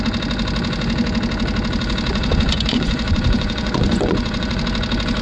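Small boat outboard motor idling steadily, with a couple of short clicks and clatters over it about three and four seconds in.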